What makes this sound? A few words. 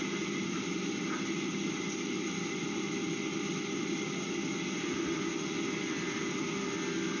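sawmill saw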